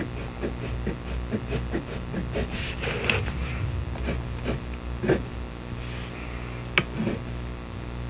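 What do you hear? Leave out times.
Fine steel nib of a fountain pen scratching lightly across paper as it writes letters and test strokes, over a steady low hum, with a few light clicks. The pen is writing with its blind cap shut, so the ink flow is running dry.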